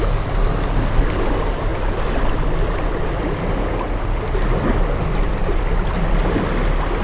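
River water flowing and rippling, an even watery hiss.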